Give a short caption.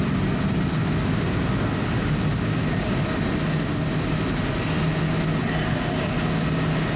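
Steady low hum and rumble inside a stationary Heathrow electric pod waiting at its station.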